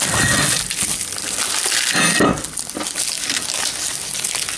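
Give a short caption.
Clear plastic wrap and bubble wrap being pulled, torn and crumpled by hand: continuous irregular crinkling and crackling.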